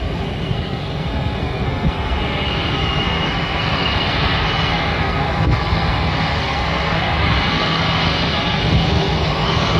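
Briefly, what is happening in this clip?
Airbus A319 airliner's jet engines at taxi power: a steady high whine over a rumble.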